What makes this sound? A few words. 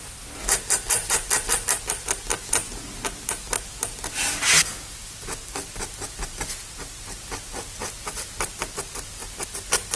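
pen nib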